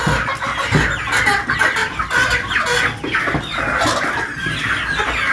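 A flock of brown laying hens clucking and calling, many short calls overlapping one another at an even level.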